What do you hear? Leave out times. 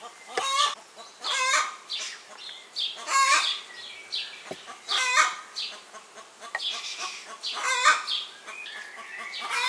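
Chickens clucking.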